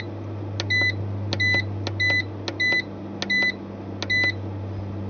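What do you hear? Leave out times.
MPP Solar LV2424 inverter's control panel beeping at each button press as its display menu is stepped through: about ten short, high beeps, each with a small click from the button, over a steady low hum.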